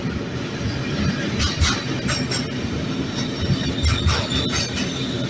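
Container freight wagons rolling past at a station: a steady low rumble of wheels on rail, with short high-pitched screeches every second or so and a thin, steady squeal setting in about two-thirds of the way through.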